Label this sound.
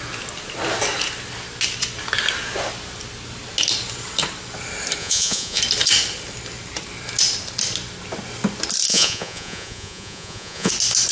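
ratchet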